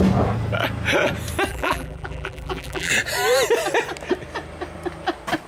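People laughing and giggling, with short indistinct vocal sounds, over a low steady hum that fades out about three and a half to four and a half seconds in.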